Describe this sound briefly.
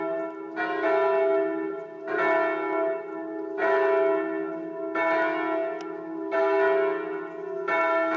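Church tower bells ringing for a funeral.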